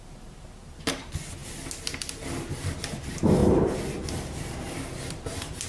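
Cardstock being handled and pressed together: a few light clicks and taps, then paper rubbing against paper about three seconds in as a textured cardstock layer backed with tape adhesive is pressed down onto a card base.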